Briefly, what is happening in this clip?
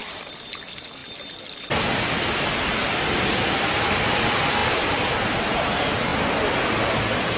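Water welling up through cracks in the ground, a faint flowing trickle.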